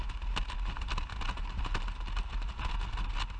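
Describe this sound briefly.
Steady riding noise of a motorcycle at highway speed heard through a helmet-mounted GoPro: heavy wind rush buffeting the microphone, mixed with engine and road noise.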